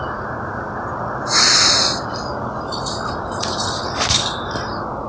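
Outdoor background: a steady low hiss, with a short high chirp about one and a half seconds in, a few faint high chirps later, and one sharp click about four seconds in. No chainsaw is running.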